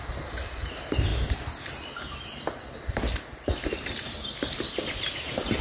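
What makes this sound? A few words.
footsteps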